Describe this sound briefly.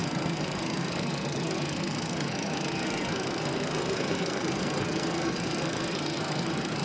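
Steady ventilation and air-conditioning hum in a parked Boeing 737-800 flight deck with its engines shut down, carrying several faint steady tones.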